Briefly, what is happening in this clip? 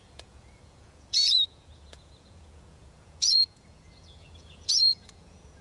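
Caged Eurasian siskin calling.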